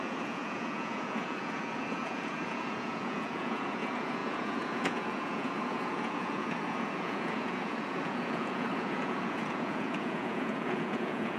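O-scale model freight cars rolling past on three-rail track: a steady noise of metal wheels on the rails, with one sharp click about four and a half seconds in.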